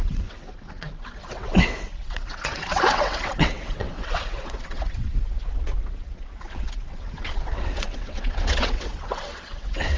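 Sea water sloshing and splashing against the hull of a small outrigger boat as it rocks on the swell, with irregular knocks and splashes over a steady low rumble.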